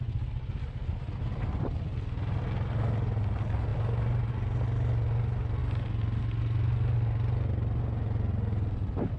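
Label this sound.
vehicle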